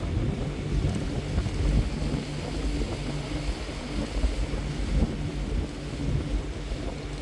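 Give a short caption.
1984 Johnson 70 hp three-cylinder outboard running, with wind buffeting the microphone.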